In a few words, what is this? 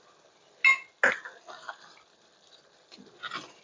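pot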